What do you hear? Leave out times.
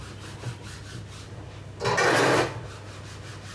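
A sponge rubbing back and forth across a plastic chopping board in repeated wiping strokes.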